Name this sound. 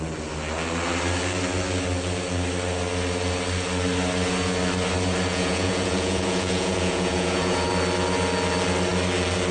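drone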